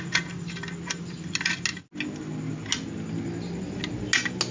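Small metallic clicks and clinks of pliers working a small bolt on the metal contact plate inside an opened sewing machine foot pedal, as the bolt is tightened down, over a steady low hum.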